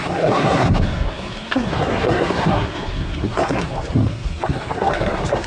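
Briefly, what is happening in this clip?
Kayak paddle strokes.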